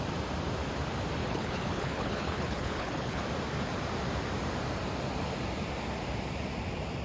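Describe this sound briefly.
White water rushing over a dam's outlet weir and spillway, a steady hiss.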